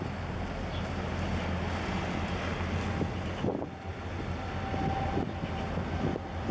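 Wind rushing over the microphone, over a steady low hum from the ultra-large container ship passing close by. A faint, thin steady tone comes in about halfway.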